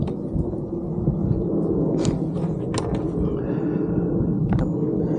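Low rumbling noise with a few sharp knocks, picked up by a camera mounted on the handlebars of an electric dirt bike as it rolls slowly over a grass lawn.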